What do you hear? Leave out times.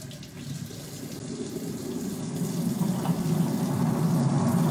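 Kitchen faucet running into a stainless-steel sink, the water splashing as hands rinse something under it, growing steadily louder.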